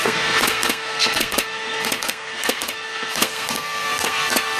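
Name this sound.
nail gun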